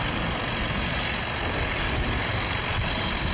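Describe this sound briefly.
Steady airport jet noise: aircraft engines running with a constant high whine over a hiss and low rumble.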